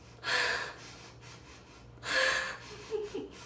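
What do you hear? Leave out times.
A woman sob-breathing.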